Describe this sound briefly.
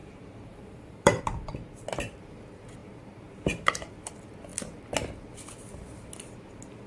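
Tableware clinking and knocking on a breakfast tray. There are several short sharp knocks.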